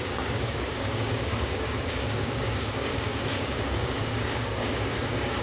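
Omelette frying in a pan on a lit gas burner: a steady hiss over a low rumble, with a few faint clicks of a metal spatula against the pan.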